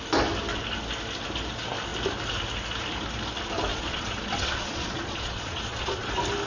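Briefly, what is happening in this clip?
Steady hiss of cooking on the stove, with oil and butter heating in a wok beside a pot of boiled fettuccine.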